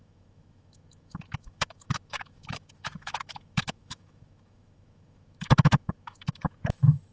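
Computer keyboard typing: irregular runs of key clicks, with a quick flurry of keystrokes about five and a half seconds in.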